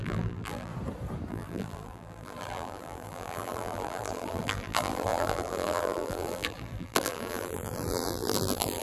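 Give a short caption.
Skateboard wheels rolling loudly over concrete, with several sharp clacks of the board scattered through.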